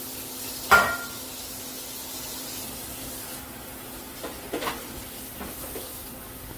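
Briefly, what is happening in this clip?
Spoons scooping cobbler and knocking against a baking pan and a ceramic bowl: scattered clinks and scrapes.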